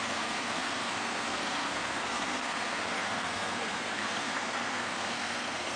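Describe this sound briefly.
Steady hiss of ocean surf breaking on the shore.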